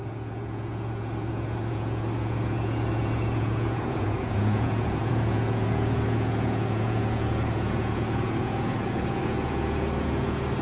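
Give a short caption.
A train rolling slowly past.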